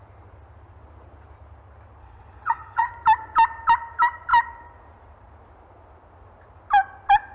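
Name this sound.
turkey call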